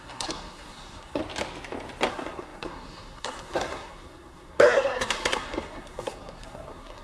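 Plastic intercom monitors being handled and unwrapped on a countertop: scattered taps and knocks with rustling, and a louder thud with a rustle about four and a half seconds in.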